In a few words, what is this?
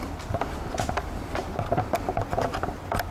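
clicks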